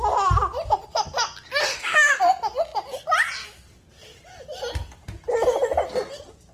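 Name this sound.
baby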